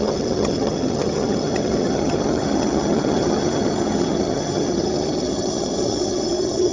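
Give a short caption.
Coal-fired miniature live steam locomotive running.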